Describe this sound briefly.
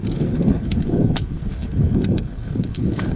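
Clicks, knocks and clattering of gear and landing net on a plastic kayak deck while a landed alligator gar is handled in the net.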